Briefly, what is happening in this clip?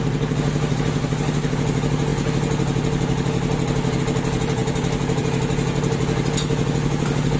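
Band sawmill running steadily.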